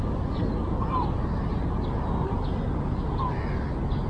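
Outdoor ambience by open water: a few faint, short bird calls, crow-like, over a steady low rumble.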